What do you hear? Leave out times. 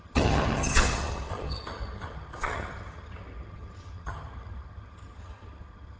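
Table tennis ball clicking off rubber-faced bats and bouncing on the table during rallies, in irregular runs of sharp pings.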